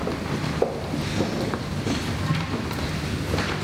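Steady low rumble on the microphone, with scattered soft knocks and shuffling footsteps on a stone floor as a reader walks up to the lectern.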